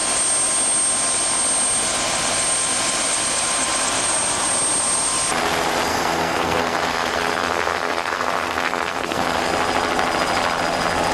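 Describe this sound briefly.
Bell crop-dusting helicopter flying close by, its rotor and engine running loudly.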